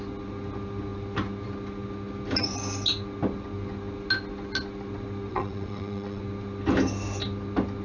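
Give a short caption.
Scattered light metal clinks and taps as small stainless-steel brackets are handled at a drill press, over a steady machine hum.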